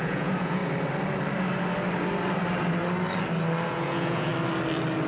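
Engines of a pack of Ministox (Mini-bodied) stock cars running together at racing speed: a steady drone whose pitch shifts a little as the cars go around.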